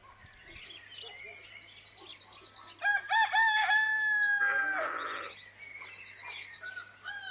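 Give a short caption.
Farmyard ambience of chickens.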